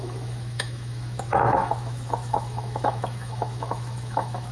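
A fork stirring an egg-and-cheese mixture in a ceramic bowl, clinking against its sides in a quick run of taps, about four a second. One louder knock comes about one and a half seconds in.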